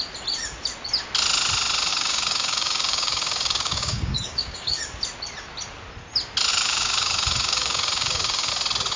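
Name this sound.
bird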